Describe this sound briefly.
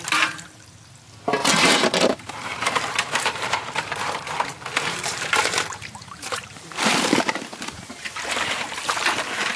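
Wet pieces of cracked mud crab shell and claws clattering and scraping against a large aluminium bowl as they are turned over by hand. The noise comes irregularly.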